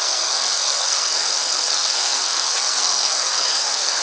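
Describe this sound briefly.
Insects calling outdoors over a steady rushing background.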